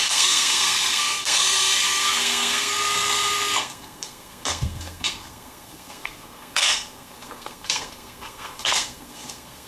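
DeWalt cordless screwdriver running in two spells of about two seconds each, with a short pause between, as it backs out the screws holding the RC truck's plastic rear bumper. Then it stops, and there are scattered light clicks and knocks of the plastic bumper parts being pulled off and handled.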